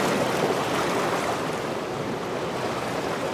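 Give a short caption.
Zambezi River whitewater rushing and churning over rocks in a steady, loud wash of water.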